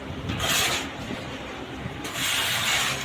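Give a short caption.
Black foundry sand shovelled and tipped into a wooden moulding flask.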